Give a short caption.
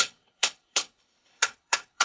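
Hammer striking metal at a bench vise.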